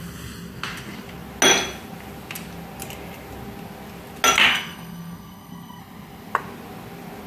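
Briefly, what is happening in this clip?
Small glass bowl knocking and clinking against a plate as it is handled and set down: four separate knocks.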